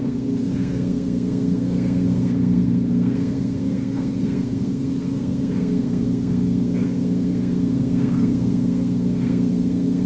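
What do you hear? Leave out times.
A steady low machine hum of several tones held level.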